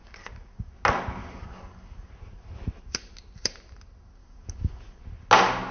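A cigarette lighter struck twice with two short sharp clicks as a cigarette is lit. Before and after, two louder sudden sounds that fade away over about a second.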